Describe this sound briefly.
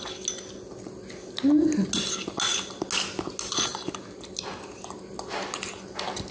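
Metal spoon clinking and scraping against a ceramic bowl as food is scooped, in scattered short clicks.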